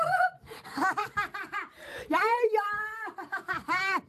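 A young woman laughing in quick short pulses, then letting out one long, high-pitched squeal held for about a second around the middle.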